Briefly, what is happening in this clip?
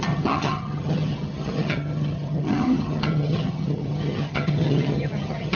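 A long metal ladle stirs chopped onions, green chillies and mint frying in oil in a large aluminium cooking pot, scraping and clinking against the metal again and again over a faint sizzle.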